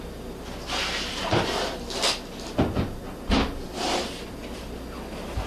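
Electric range oven door being opened and a metal baking sheet of hardtack pulled out from the rack: a short series of clunks and clatters, the loudest about three seconds in.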